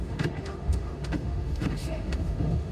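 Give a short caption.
Steady low rumble inside a car's cabin, as of a small car idling, with a few light clicks and knocks.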